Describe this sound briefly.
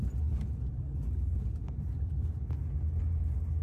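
Cabin noise of an ATR 72 turboprop on its landing rollout: a steady, loud, low drone from the engines and propellers.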